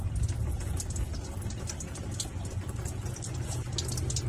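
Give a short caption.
Diesel fuel dripping and trickling from the loosened underbody fuel filter housing into a plastic drain pan, a steady patter of drops over a low hum. The fuel is draining out as the filter's pressure is released.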